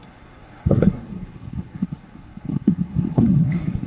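Handling noise on a microphone as it is picked up and moved: low thumps and bumps starting about a second in, then a sharp knock near the end, the loudest sound, followed by a low rumble.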